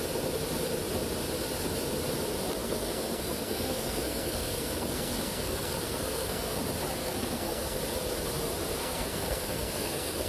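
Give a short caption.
A 2-truck Shay geared steam locomotive's train running with a steady rushing hiss.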